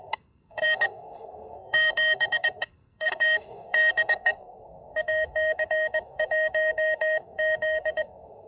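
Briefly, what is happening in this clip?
Morse code (CW) tones from an Elecraft KX2 transceiver over the receiver's narrow hiss.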